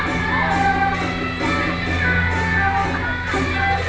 Ln., Sec., Lixing Rd., Sanchong Dist., New Taipei City - Traditional temple festivals